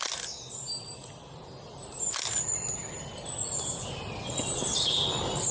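Rainforest ambience of high-pitched bird chirps and trills over a faint background hiss, broken by two sharp clicks about two seconds apart, the first just after the start.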